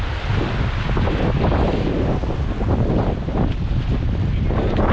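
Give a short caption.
Wind buffeting the microphone, with small waves lapping at the water's edge underneath.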